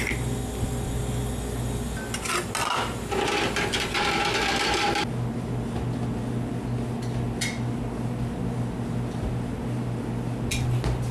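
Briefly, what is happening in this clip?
Metal spatulas tapping and scraping ice cream on a frozen stone slab as it is mixed.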